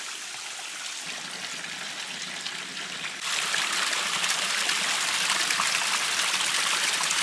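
Water running in a small mountain stream, a steady rushing and trickling that gets suddenly louder about three seconds in.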